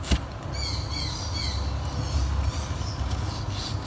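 Chef's knife slicing tomato and knocking on a wooden cutting board, with a sharp knock about three quarters of half a second in and a few more near the end. A bird chirps a quick run of short chirps between about a half and one and a half seconds in, over a steady low hum.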